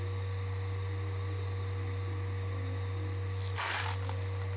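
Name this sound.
hum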